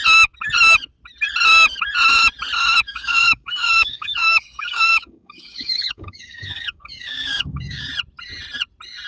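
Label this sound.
peregrine falcon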